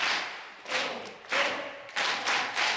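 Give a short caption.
A crowd of people clapping together in a steady rhythm while chanting 'ho ho, ha ha ha' in unison: the laughter yoga clapping-and-laughing exercise.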